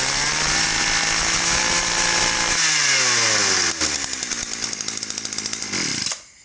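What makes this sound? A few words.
grass trimmer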